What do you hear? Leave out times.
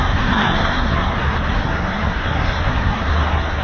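Steady rush of a trout river running over a rippled riffle, with a low steady rumble beneath it.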